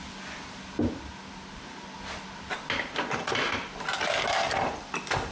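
Small hard objects knocking and clattering on a wooden workbench as they are handled: one sharp knock about half a second in, then a busy run of clicks and clatter from about halfway through.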